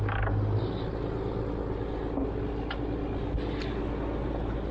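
Steady low drone of a boat engine running, with three sharp knocks between about two and a half and three and a half seconds in.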